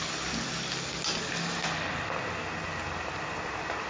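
Peanuts deep-frying in hot oil in a steel kadai, with a steady sizzle. A few light clicks from the metal spoon and perforated strainer come between about one and two and a half seconds in.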